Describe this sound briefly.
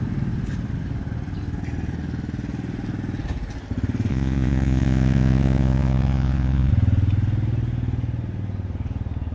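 Motorbike engines on a village road.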